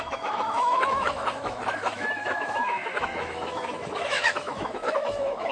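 A flock of Cheonggye chickens clucking and murmuring together, a steady overlapping chatter of short calls, some drawn out and gliding in pitch.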